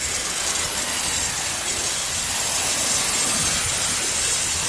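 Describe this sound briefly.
Coal train hopper cars rolling slowly past, their wheels giving a loud scraping hiss against the rails.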